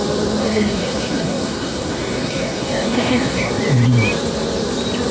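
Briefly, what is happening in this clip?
Honeybees buzzing in a steady hum at the hive entrance, the bees fanning their wings on the landing board to cool the hive.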